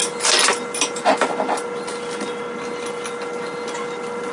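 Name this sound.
chair frame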